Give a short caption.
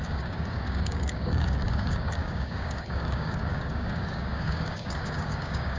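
Steady low rumble of a coach cruising at motorway speed, heard from inside the cabin: engine and tyre noise.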